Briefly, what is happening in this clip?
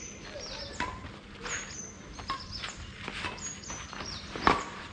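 Badminton rally.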